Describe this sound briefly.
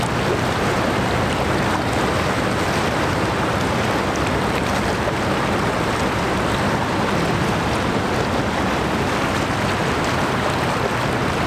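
Steady rush of water from the bow wave and wash of the passing container ship Safmarine Nokwanda.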